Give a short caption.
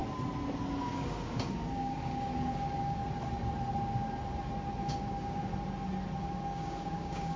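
Siemens C651 metro train's GTO-VVVF traction motors whining on a slowly falling pitch as the train brakes into the station, over a steady rumble of wheels on the track.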